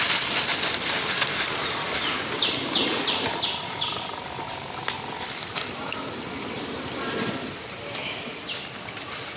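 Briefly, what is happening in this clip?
Dry leaves and twigs rustling and crackling as small monkeys move about on the leaf litter, over a faint steady insect drone.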